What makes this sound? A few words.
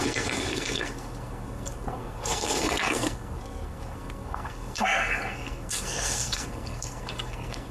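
slurping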